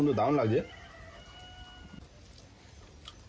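A rooster crowing once, faint, starting just after half a second in and holding for over a second.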